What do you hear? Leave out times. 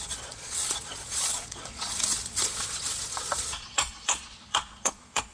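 Handling and rustling.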